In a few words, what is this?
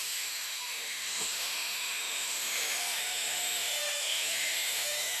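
angle grinder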